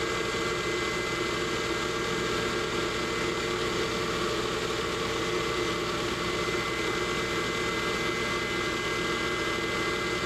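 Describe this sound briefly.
Craftsman/Atlas 618 metal lathe running steadily, turning a test bar between centers as a shoulder is cut into it: a steady mechanical hum with a high whine.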